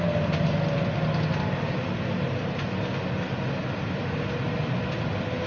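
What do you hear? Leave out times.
Bukit Panjang LRT C801B rubber-tyred people-mover car running along its guideway, heard inside the car: a steady rumble from the tyres and running gear.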